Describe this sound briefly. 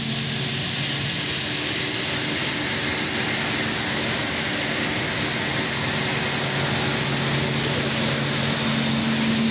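Steady din of Pinhalense coffee-processing machinery running: belt-driven fans, pre-cleaner and vibrating screens. It makes a hum with two low tones that swell and fade in turn, over a constant airy hiss.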